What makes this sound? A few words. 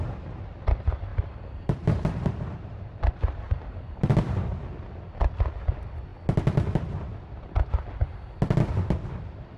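fireworks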